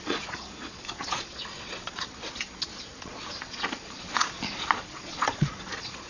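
People chewing food, with scattered soft mouth clicks and smacks.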